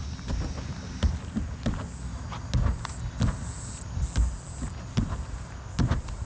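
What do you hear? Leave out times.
Bare hands and feet thudding on an inflated air track during a tumbling pass: a round-off into back handsprings.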